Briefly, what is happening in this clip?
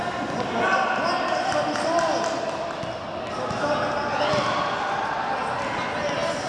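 Basketball court ambience in a large indoor hall: overlapping voices of players and spectators, with a basketball bouncing on the court.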